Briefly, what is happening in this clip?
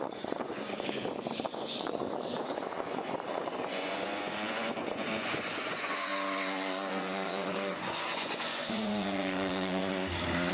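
RENNtech SLR racing kart's engine running at high revs.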